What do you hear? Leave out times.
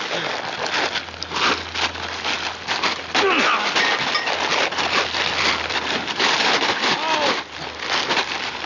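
A plastic tarp crinkling and rustling under scuffling bodies, with many short crackles throughout and shouting voices now and then.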